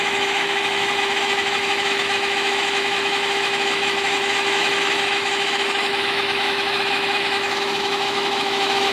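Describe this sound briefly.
Zoomlion combine harvester running at a steady working speed while its unloading auger discharges threshed paddy: a loud, unchanging machine drone with a steady hum.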